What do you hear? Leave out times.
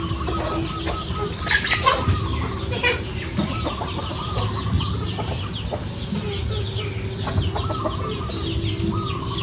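Two dogs play-fighting, wrestling and mouthing at each other's necks, with low drawn-out growls and scuffling.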